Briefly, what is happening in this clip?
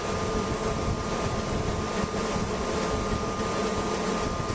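Steady hum of machinery running in a compressor room, with constant tones.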